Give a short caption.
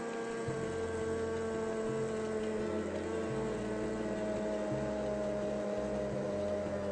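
Electric hand (immersion) blender running in a pot, puréeing tomato cream soup: a steady motor whine whose pitch shifts a little now and then as it works through the soup.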